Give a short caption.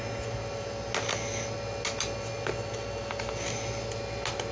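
About ten sharp, irregular clicks and taps of small tools, screws and plastic laptop parts being handled during disassembly, over a faint steady hum.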